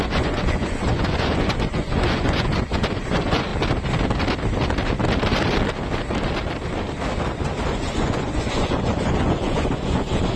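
Wind rushing over the microphone from a moving passenger train, mixed with the train's steady running noise on the track.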